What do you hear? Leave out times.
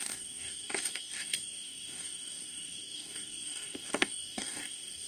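Night insects trilling steadily at two high pitches.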